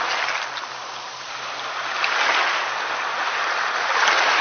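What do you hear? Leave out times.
Small sea waves breaking and washing onto the shore in foamy surf.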